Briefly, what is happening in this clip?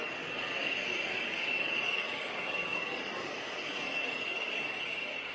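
OO gauge model BR diesel locomotive with DCC sound running past hauling coaches, its onboard sound playing a diesel engine through a small speaker with a steady high whine that swells and fades, over a steady background hubbub.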